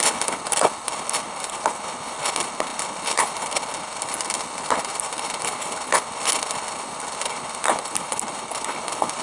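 Scattered small, sharp clicks from fingers picking at a sticker on a small mSATA-to-IDE adapter circuit board. They come about once a second and bunch up near the end, the loudest about three seconds in.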